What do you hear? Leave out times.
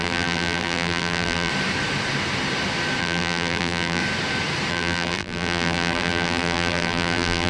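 Boeing 747-8's GEnx-2B engines heard inside the cabin: a steady hum.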